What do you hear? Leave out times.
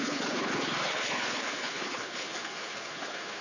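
A motor vehicle passing.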